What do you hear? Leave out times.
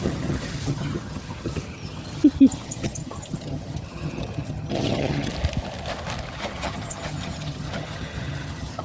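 Wind buffeting the microphone over a grazing flock of sheep.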